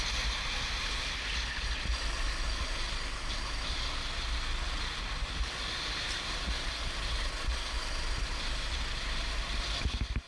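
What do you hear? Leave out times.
Go-kart engine running steadily.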